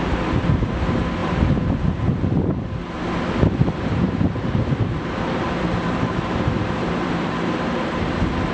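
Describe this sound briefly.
BART train standing at the platform with its equipment running: a steady mechanical hum with a few held tones and some low rumble.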